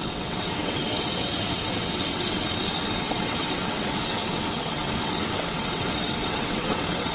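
BR Standard Class 9F 2-10-0 steam locomotive letting off steam: a steady hiss with no distinct exhaust beats or whistle.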